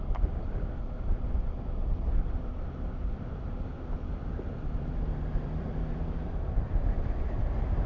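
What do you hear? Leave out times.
Riding on a Yamaha Tracer 9 GT: wind rushing over the rider's camera microphone, with the bike's three-cylinder engine running steadily underneath.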